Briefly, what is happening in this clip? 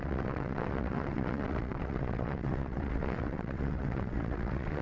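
Steady wind rushing over the microphone, mixed with a low, even rumble of travel along a paved road.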